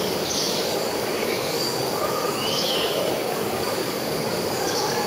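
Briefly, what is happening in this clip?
Tropical forest ambience.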